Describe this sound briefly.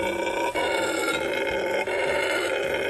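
Guianan red howler monkeys howling: a loud, continuous deep call with a few brief breaks.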